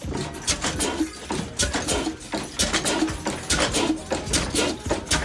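Old horizontal stationary engine with a large flywheel, running with a regular thudding beat of about three strokes a second over a steady low rumble.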